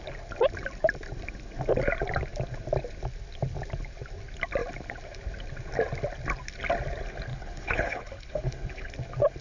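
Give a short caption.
Underwater sound picked up through a GoPro housing just below the surface: irregular gurgling and sloshing of water, with bubbles, over a steady low rumble.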